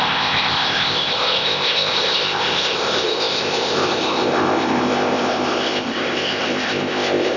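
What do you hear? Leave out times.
Boeing 777-300ER's GE90 turbofan engines running on a low approach, a steady jet roar with a high fan whine that drops in pitch as the airliner passes low overhead. Later a rising tone as the engines spool up and the aircraft climbs away.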